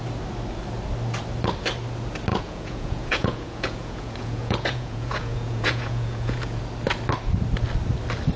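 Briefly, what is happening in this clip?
A basketball bouncing on an asphalt driveway.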